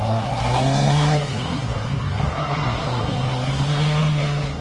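Off-road motorcycle engine revving up and down as the bike is ridden through a tight cone course. The pitch climbs to a peak about a second in and drops, holds, then dips and climbs again near the end.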